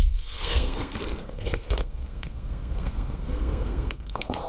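Thin plastic pudding cup and its clear plastic lid handled close to the microphone: scattered sharp clicks and light crinkles of plastic.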